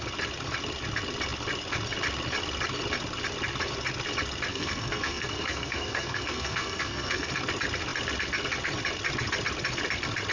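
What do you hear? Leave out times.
Rapid, even mechanical clicking over a steady hiss.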